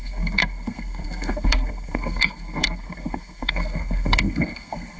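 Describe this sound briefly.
Paddling sounds picked up through the hull of a Sun Dolphin Aruba 10 plastic kayak: a steady low rumble of water along the hull.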